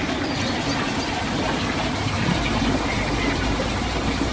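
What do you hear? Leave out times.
Steady trickle of running water from a garden pond.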